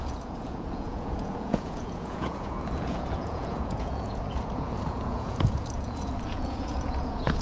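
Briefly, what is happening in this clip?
Hikers' footsteps scuffing and knocking on a rocky dirt trail, with a few sharper knocks among them over a steady low rumble.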